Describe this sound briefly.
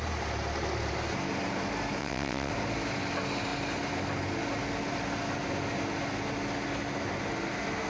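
Heavy diesel construction machines running one after another.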